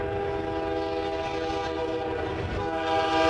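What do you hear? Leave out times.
Canadian National freight locomotive's air horn sounding in repeated long blasts with short breaks as the train approaches a road crossing. The steady rumble of the moving train runs underneath.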